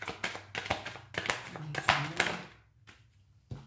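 A foil-finish tarot deck being shuffled by hand: a quick run of papery slaps and riffles for a few seconds, then a single tap near the end.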